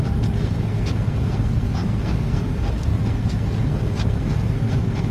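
Green pen scratching faintly on journal paper in short strokes, two or three a second, as small squares are drawn one after another. A low steady hum sits underneath.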